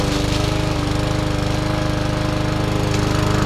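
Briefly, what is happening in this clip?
Gas walk-behind push mower's small engine running steadily while cutting through tall, thick grass and weeds, its note wavering now and then as it takes the load.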